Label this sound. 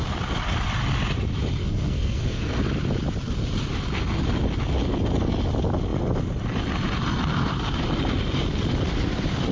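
wind noise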